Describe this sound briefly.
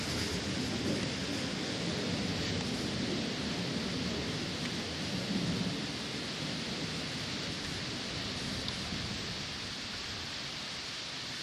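Wind buffeting the microphone.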